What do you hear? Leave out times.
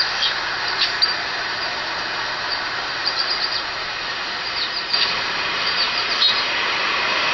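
Short, high bird chirps come and go in small clusters over a steady hiss of background noise.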